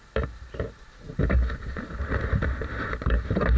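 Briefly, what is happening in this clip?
Handling noise on a helmet-mounted action camera: irregular knocks, clicks and rubbing against the helmet and camera housing.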